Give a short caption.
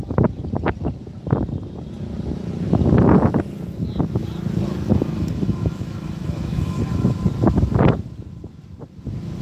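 Irregular knocks and thuds of wooden crates being handed along and set down on a steel barge deck.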